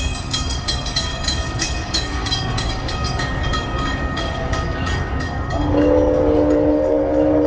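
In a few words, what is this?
crossing bell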